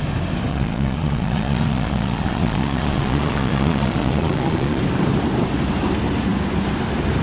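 Toyota four-wheel drive towing a camper trailer through a river crossing: the engine runs under load while the tyres push a bow wave and water splashes and surges around the wheels, a steady rush with a low rumble under it.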